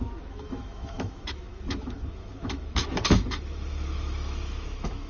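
Small fire burning on top of a square metal tin: scattered crackles, a quick cluster of sharp pops about two and a half seconds in, then a low rumble for a couple of seconds.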